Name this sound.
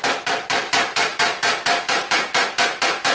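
hammer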